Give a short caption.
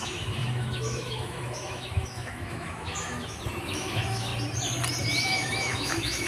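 Small birds chirping repeatedly in short, high calls that fall in pitch, over a low hum that comes and goes.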